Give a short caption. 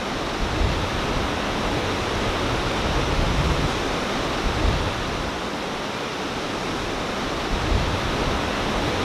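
Ocean surf: a steady hiss of breaking waves and whitewater.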